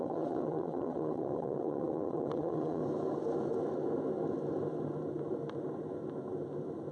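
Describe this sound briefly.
Beko front-loading washing machine spinning its drum.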